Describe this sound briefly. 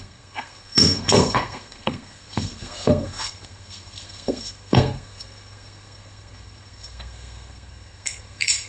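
Metal pipe clamp jaws being handled and set down on a table: scattered clicks and knocks.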